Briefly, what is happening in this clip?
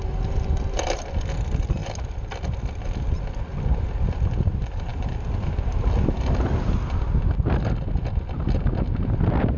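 Wind rushing over the camera microphone with tyre and road noise from a road bicycle riding along.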